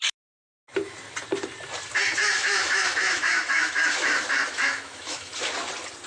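Birds calling: a quick run of repeated honking calls, about four a second, from a little after one and a half seconds in to about four and a half seconds in.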